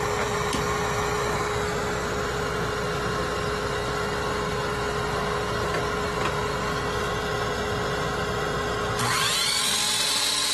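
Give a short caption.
Kobalt sliding dual-bevel miter saw cutting a wood block.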